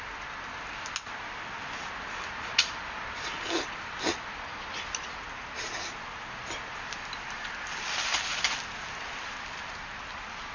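Wood fire burning in a small camp stove, crackling with scattered sharp pops, a couple of louder crackles about three and a half seconds in and a short run of louder crackling near eight seconds.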